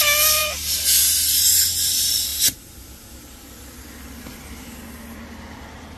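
A burst of air hissing loudly for about two and a half seconds, with a short whistle at the start, cut off with a click; a low steady hum carries on after it.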